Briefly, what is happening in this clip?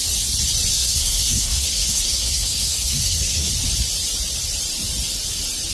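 Cicada chorus.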